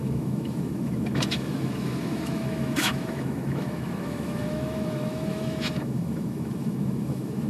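Renault ZOE electric car driving slowly, heard from inside the cabin: a steady low rumble of tyres on the road with a faint wavering whine, and three short clicks, the sharpest about two and a half seconds in.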